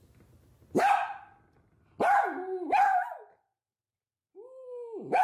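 Dog barking in protest at being left behind: one sharp bark about a second in, two more a little after two seconds, each dropping in pitch, then a longer drawn-out cry that breaks into another bark near the end.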